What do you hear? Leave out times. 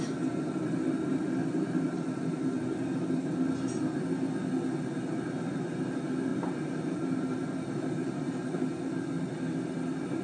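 Gas burner firing into a homemade furnace built from an old gas cylinder: a steady, low rush of flame.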